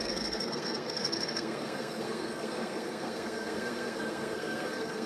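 Lathe turning an ISO 30 machine spindle: a steady cutting noise as the tool machines the spinning steel spindle nose. A thin high whine stops about a second in, and a fainter steady tone carries on.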